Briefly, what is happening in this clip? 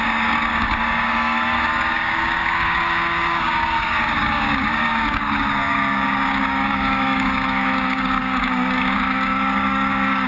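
Sport motorcycle engine running hard through a racetrack lap, heard from a camera mounted on the bike. Its pitch rises and sinks repeatedly with throttle and gear changes, with a few quick drops, over a steady rushing noise.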